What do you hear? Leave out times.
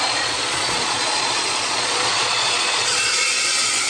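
A power saw cutting through the steel tube of a mud truck's link bar, a steady, loud grinding cut through the metal.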